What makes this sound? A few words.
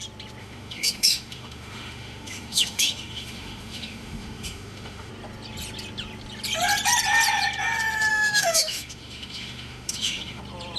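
rooster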